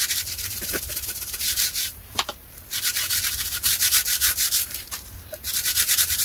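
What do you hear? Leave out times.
A hand rubbing oil into a wooden karlakattai (Indian club) in rapid back-and-forth strokes, a faint rhythmic hiss of skin on oiled wood that stops briefly a few times.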